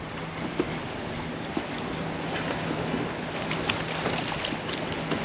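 Fishing boat on the water with its engine idling as a steady low hum, under wind on the microphone and the wash of the water, with a few small clicks and knocks.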